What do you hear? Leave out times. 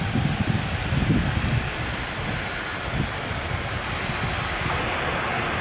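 Pesa Griffin electric locomotive with an InterCity train running into the station and past along the platform.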